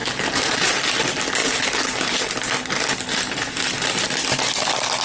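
Thin plastic packaging bag of soft plastic fishing baits crinkling and crackling as hands handle it and pull at its top, with many small irregular crackles throughout.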